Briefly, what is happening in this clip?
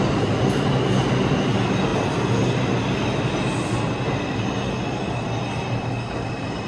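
An R142-family New York subway train runs into the station along the platform with a steady loud rumble.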